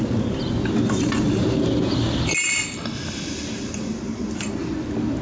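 Small metal tin and lid clinking against a steel grill grate as they are gripped and moved with pliers. There are scattered light clinks and one louder metallic clatter about two and a half seconds in.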